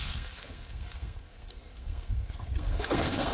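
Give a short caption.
Wind rumbling on the microphone beside the water.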